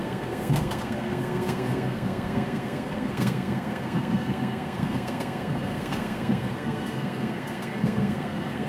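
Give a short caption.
Tram running along its track, heard from inside the passenger car.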